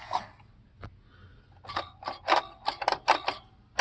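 Clicks and rattles from handling the opened RCA SelectaVision videodisc player's mechanism: a short rattle at the start, a single click about a second in, a quick run of clicks from about two seconds in, and a sharp click near the end.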